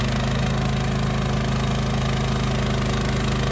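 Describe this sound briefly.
Gasoline engine of a Woodland Mills HM126 portable bandsaw mill running hard while the band blade cuts through a cedar log.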